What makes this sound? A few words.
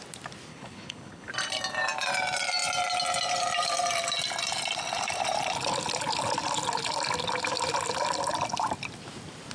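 pouring water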